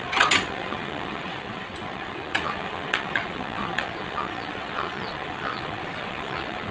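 A few sharp clicks of chopsticks against a plate, the loudest about half a second in, over steady background hiss with a faint short chirp repeating about twice a second.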